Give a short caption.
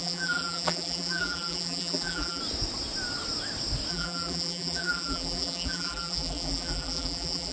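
A steady, high-pitched drone from a chorus of insects.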